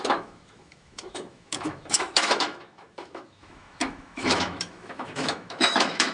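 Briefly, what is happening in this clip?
A long run of sharp metal clanks and clicks from wheel tie-down straps and their hooks being released on a steel car-hauler trailer, and from the trailer's rear stand jack being set.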